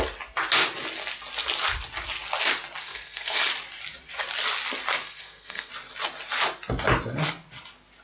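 Thin plastic mailer bag rustling and crinkling as it is torn open by hand, with a sharp snap about half a second in. A low thump near the end as a small cardboard box is handled on the table.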